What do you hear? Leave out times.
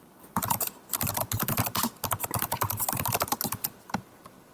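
Typing on a computer keyboard: quick runs of key clicks.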